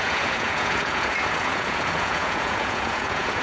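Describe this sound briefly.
Chicken frying in a wok: a steady sizzle.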